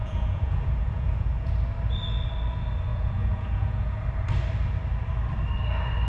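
Big-gym ambience over a steady low rumble, with sneakers squeaking on the court floor twice and a single sharp smack of a volleyball being struck about four seconds in.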